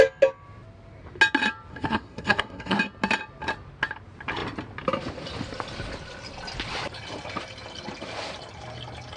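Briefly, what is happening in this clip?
Water poured from a kettle into a vacuum flask, in two spells.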